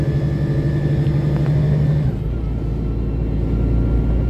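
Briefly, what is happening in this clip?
Mercedes-Benz Conecto city bus's OM 457 hLA inline-six diesel and Voith DIWA automatic gearbox, heard from inside the cabin while driving.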